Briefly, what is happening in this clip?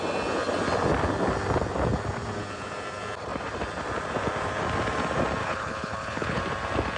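Kawasaki motorcycle engine running while the bike rides along, with wind on the microphone.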